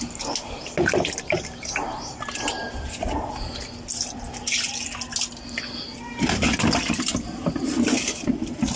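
Water scooped and poured with a plastic dipper, splashing and dripping, with a few sharp knocks of the dipper against a container, the loudest about a second in and again a little past the middle.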